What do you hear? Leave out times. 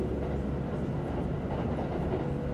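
Keikyū 2100 series electric train running at speed, heard from inside the passenger car: a steady rumble of wheels on rail and running gear.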